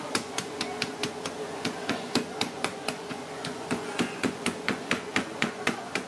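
Meat cleaver chopping rapidly through a cooked coconut crab leg onto a cutting board, a steady run of sharp knocks at about four a second.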